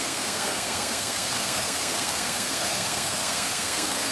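Waterfall pouring over rock ledges into a pool: a steady rushing hiss.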